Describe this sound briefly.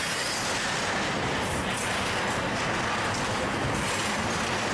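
An intermodal freight train's cars, loaded with highway trailers and containers, rolling steadily past close by: a continuous rush and clatter of steel wheels on rail that never lets up.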